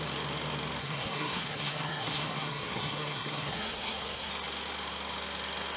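Mother cat purring while nursing her newborn kittens: a low, steady rumble that weakens about three and a half seconds in.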